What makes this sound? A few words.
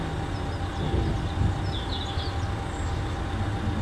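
bird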